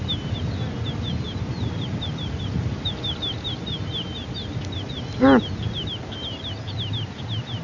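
Pronghorn giving one short, nasal call about five and a half seconds in, over a steady background of high, rapid chirping and low wind rumble.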